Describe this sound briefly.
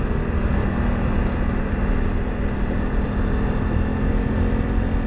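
Honda CRF300 Rally's single-cylinder engine running steadily while riding, under a continuous low rumble of wind and road noise.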